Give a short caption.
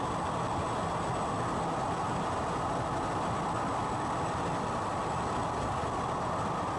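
Steady drone of a light propeller aircraft in cruise, its engine, propeller and rushing air heard inside the cockpit, unchanging throughout.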